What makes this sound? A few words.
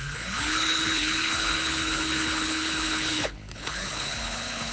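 drill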